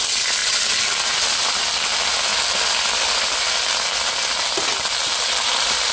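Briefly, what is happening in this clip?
Pumpkin shoots and leaves hitting hot oil in an iron wok and stir-frying.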